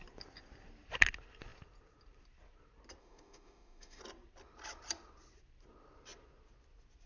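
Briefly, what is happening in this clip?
Metal headlight mount brackets being worked by hand onto inverted fork tubes.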